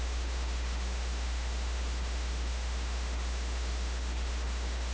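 Steady hiss over a strong, constant low hum: the recording's own background noise between narrated lines, with no other sound standing out.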